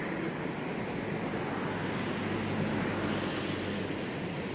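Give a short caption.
Steady noise of heavy construction machinery running, with a low engine hum underneath.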